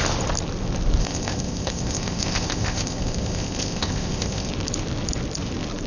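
Snow pellets pattering in irregular small ticks on a jacket and on the camera, over a low wind rumble on the microphone.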